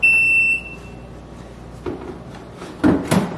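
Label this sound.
refrigerator alarm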